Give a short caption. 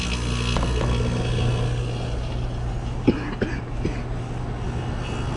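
1990s Montgomery Ward Signature 2000 window air conditioner starting up.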